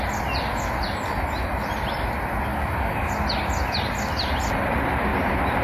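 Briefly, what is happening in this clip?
Wild birds chirping in many short, high calls, sometimes in quick runs, over a steady low background rumble.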